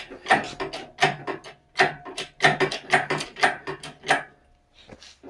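A quick, even run of sharp clacks, about four or five a second, stopping a little over three and a half seconds in, followed by a short scraping rustle near the end.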